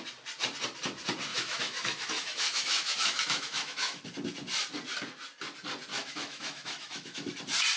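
Drywall mud knife scraping along a cracked drywall seam in quick repeated strokes, knocking the loose paint and joint compound off the surface.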